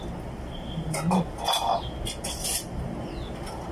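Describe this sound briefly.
Eating sounds close to the microphone.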